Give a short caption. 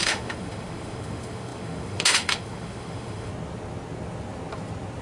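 Small hand tools and metal parts handled on a workbench: a few light clicks and two short clattering noises.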